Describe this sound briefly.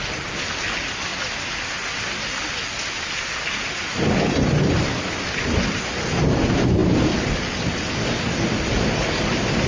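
Steady rain with rolling thunder.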